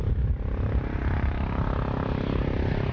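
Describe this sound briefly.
RAH-66 Comanche helicopter in flight, its rotors and twin turboshaft engines running.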